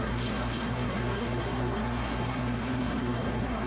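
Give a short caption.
Steady hum of a cold room's refrigeration and air-conditioning units, with a few faint knocks scattered through.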